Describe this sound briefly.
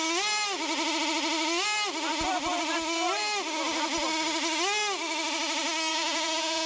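TsSTKAM 2.5 KR glow-plug model aircraft engine with a single-blade propeller and a resonance pipe, running flat out with a loud, steady, high-pitched scream at about 21,000 rpm.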